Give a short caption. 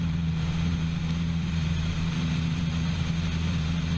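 WW1 replica biplane's engine running steadily in flight, a loud constant drone mixed with airflow rush.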